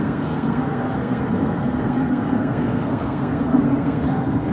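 Tram running at speed, heard from inside the passenger car: a steady low rumble of wheels on rails and running gear.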